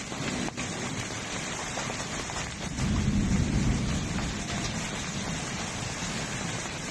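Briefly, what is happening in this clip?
Heavy rain pouring down onto a paved road, a dense steady hiss.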